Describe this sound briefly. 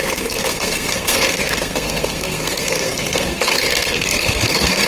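Handling noise and footsteps from a handheld phone carried while walking on pavement: a steady rustle with scattered soft knocks.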